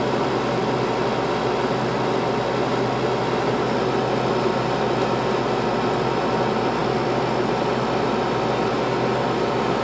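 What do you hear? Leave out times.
Air conditioner running: a steady, even hum and rush of air.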